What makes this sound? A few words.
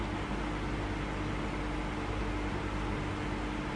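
blood pressure monitor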